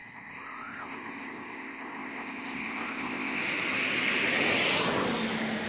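Engine noise of something passing by, a smooth rushing sound that swells over about five seconds and then eases off.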